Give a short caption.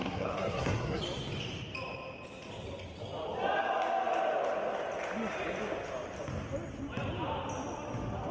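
A basketball bouncing and being dribbled on a hardwood gym floor, with players' shoes and scattered impacts, in an echoing hall. People's voices call out throughout, and the words are not made out.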